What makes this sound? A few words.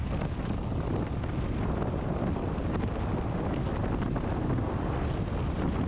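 wind noise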